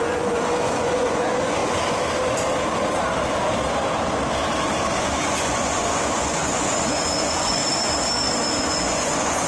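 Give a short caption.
MTR M-Train electric metro train pulling away and accelerating.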